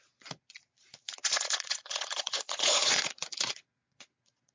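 Trading cards being handled and flipped through by hand. A few light clicks, then, from just over a second in, about two and a half seconds of dense scraping rustle as the card stock slides and rubs against itself.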